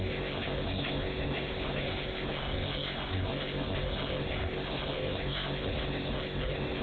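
Night-time waterhole ambience: a steady low background noise with scattered sharp high clicks, about two a second at uneven spacing, and a few very short high chirps.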